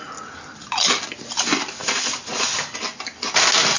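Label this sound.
potato crisp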